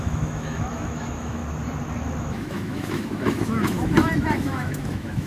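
A low steady rumble with a thin high whine above it, cut off abruptly about two seconds in. Then voices talk at a distance outdoors, with a few knocks and clatters among them.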